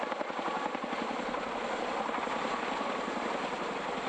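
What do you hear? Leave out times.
CH-47J Chinook tandem-rotor helicopter with twin turboshaft engines lifting off and climbing away overhead: a loud, steady rotor beat over the turbines, with a thin high whine throughout.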